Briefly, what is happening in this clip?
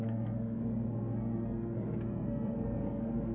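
Wright Intensity 36 stand-on mower running steadily while mowing, its engine holding an even pitch, with a few faint ticks now and then.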